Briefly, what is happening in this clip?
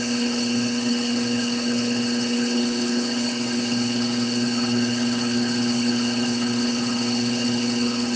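Electric potter's wheel running with a steady hum as the wheel head spins.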